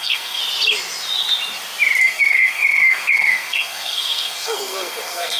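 Wild birds calling: a few sharp, high, falling chirps, then about midway a run of four quick falling notes.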